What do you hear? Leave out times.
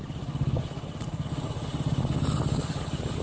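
Motorcycle engine running while being ridden, heard from the rider's seat, its level swelling and dropping several times.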